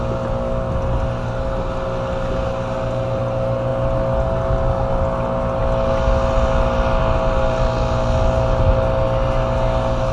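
A small boat's motor running at a steady speed, a constant drone with a steady whine on top.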